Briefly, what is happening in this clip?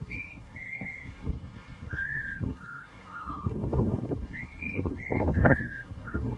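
Gusts of wind buffeting the microphone in loud rumbling swells, with someone whistling a tune in short held notes over them.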